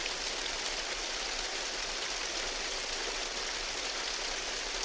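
A steady, even rain-like hiss with no rhythm or pitch, starting and stopping abruptly.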